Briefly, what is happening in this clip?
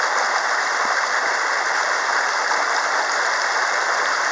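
A steady, even rushing noise with no breaks.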